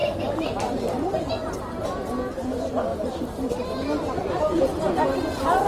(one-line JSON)
{"title": "Rue Bab Doukkala, Marrakesch, Marokko - walk along street market", "date": "2014-02-25 13:40:00", "description": "walk along the street market in Rue Bab Doukkala.\n(Sony D50, DPA4060)", "latitude": "31.63", "longitude": "-8.00", "timezone": "Africa/Casablanca"}